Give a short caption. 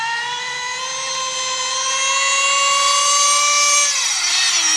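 1:8 scale Carson Specter RC car's nitro engine revving hard with a high-pitched whine.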